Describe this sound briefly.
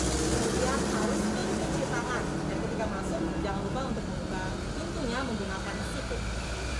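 A heavy vehicle's engine running close by with a low, steady rumble, amid street traffic.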